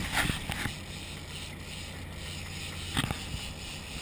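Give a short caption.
Boat engine idling as a steady low drone, with a few sharp knocks on deck.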